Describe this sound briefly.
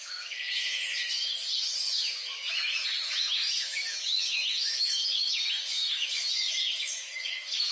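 A flock of rosy-faced lovebirds chattering: many high-pitched chirps and squawks overlapping without a break.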